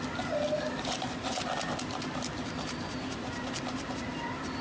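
Salt pouring from a salt canister onto a wooden spatula, a quick run of fine pattering ticks about one to two seconds in, over a low steady hum.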